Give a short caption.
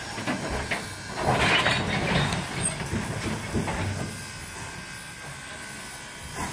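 Narrow-gauge steam train's coaches rolling along the track.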